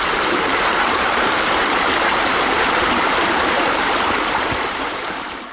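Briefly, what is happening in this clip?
Pool water features running.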